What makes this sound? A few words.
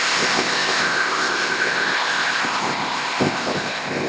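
paramotor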